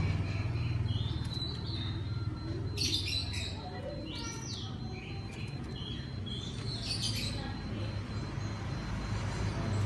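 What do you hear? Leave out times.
Oriental magpie-robin (kacer) singing: a string of varied whistled chirps and quick down-slurred notes, with wing flutters as it moves about the cage. A low steady hum sits underneath.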